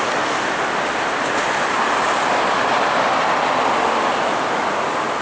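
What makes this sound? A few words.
jet engine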